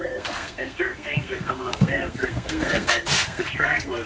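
Indistinct voices, a young child's chatter, with a short low thump about two seconds in and a brief hiss a little after three seconds.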